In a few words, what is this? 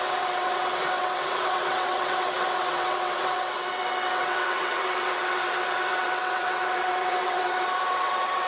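CNC router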